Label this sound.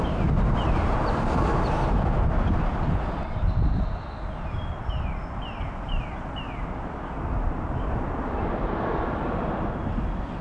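ambient noise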